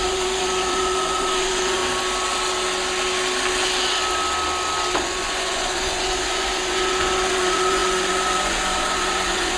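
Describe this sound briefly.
Roomba robot vacuum cleaner running steadily: an even whirring hiss with a thin motor whine that comes and goes.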